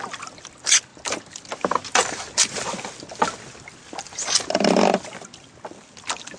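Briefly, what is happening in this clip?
Water slapping and knocking against a kayak's hull: irregular sharp clicks and small splashes.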